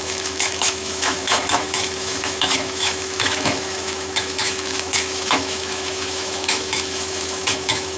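Metal spatula scraping and tapping against a stainless steel wok as rice and egg are stir-fried dry, in irregular clicks and scrapes several times a second, the loudest a little past seven and a half seconds in.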